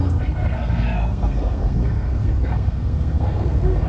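A steady low rumble runs through, with people's voices talking in the background.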